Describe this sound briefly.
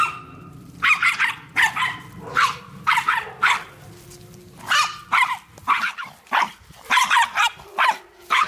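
Dogs barking during rough play: rapid, high-pitched barks in two long runs.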